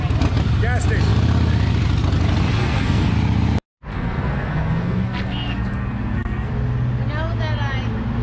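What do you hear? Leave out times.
Motorcycle engines idling amid road traffic, a loud, steady low rumble.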